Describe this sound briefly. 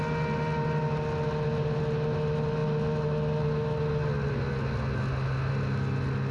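Snowmobile engine running steadily under way along a snow trail.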